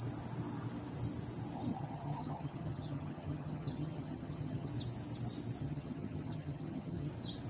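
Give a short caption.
A steady, high-pitched insect drone that does not change, with a few faint short ticks scattered through it.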